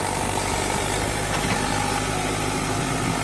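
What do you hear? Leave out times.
LiuGong backhoe loader's diesel engine running under load while the machine levels gravel with its front bucket. The engine note shifts several times as the throttle and load change.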